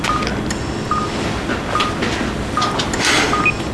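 Bedside patient monitor beeping softly, a short high tone about once a second in time with the pulse, over faint clicks, with a brief rustle a little after three seconds in.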